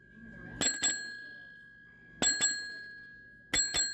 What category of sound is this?
Sound effects > Objects / House appliances